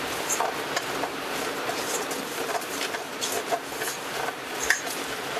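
Wooden spatula stirring and scraping a wet spice paste around a non-stick frying pan: a steady scrape broken by frequent small knocks against the pan.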